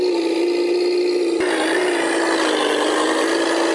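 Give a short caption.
Simulated V8 engine sound from the RC truck's sound unit, running steadily at low throttle.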